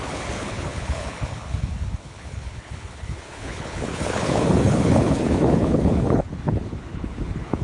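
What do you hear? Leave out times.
Ocean surf breaking and washing up the sand in repeated swells, with wind buffeting the microphone.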